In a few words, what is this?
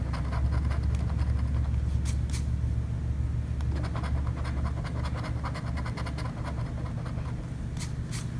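scratch-off ticket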